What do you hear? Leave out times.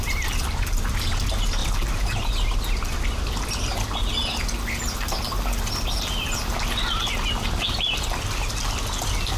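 Songbirds chirping and calling over and over in short notes, several overlapping, over a steady low background rumble.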